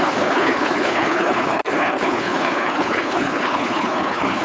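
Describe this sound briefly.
Twin jet engines of an F/A-18 running loud and steady through a slow, gear-down pass, with a slowly sweeping, phasing whoosh as the jet moves across the sky.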